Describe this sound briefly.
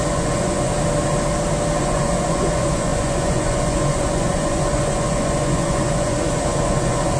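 Boiler-room machinery running: a steady mechanical hum of fans and motors with a constant whine.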